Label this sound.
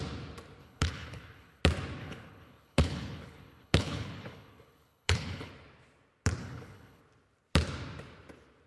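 basketball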